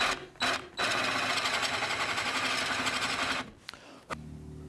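Drill with a Forstner bit cutting into an end-grain cherry cutting board, squaring the bottom of a shallow recess for a rubber foot: a few short bursts in the first second, then about three seconds of continuous cutting that stops. A steady low hum follows near the end.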